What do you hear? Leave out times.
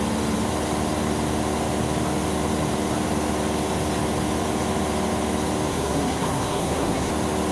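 Cessna 172 Skyhawk's piston engine and propeller droning steadily in flight, heard inside the cockpit.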